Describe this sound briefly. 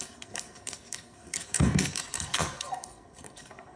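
Moluccan cockatoo's claws clicking and tapping on a hardwood floor as it moves about.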